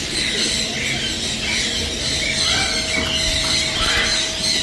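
Many caged birds chirping and calling together, with a steady hum underneath; a thin steady tone joins about halfway through.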